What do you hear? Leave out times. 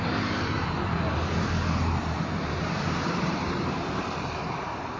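A motor vehicle passing by on the street.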